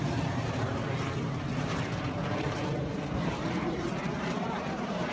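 Jet aircraft flying overhead: a steady engine rumble.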